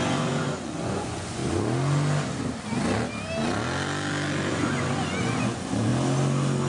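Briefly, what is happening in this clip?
Kawasaki Brute Force ATV engine revving up and down over and over as it drives through a creek, with water splashing and spraying off the tyres.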